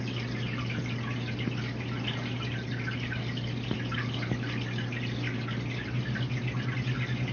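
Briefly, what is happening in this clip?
Aquarium water dripping and bubbling lightly over a steady low hum from a running filter.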